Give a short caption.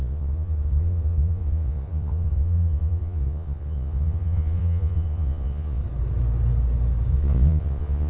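Electric commuter train running along the track, heard from inside a passenger car.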